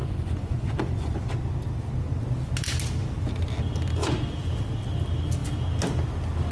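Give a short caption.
Scattered plastic clicks and rattles as a scooter's body trim is worked loose with a screwdriver and pulled off by hand.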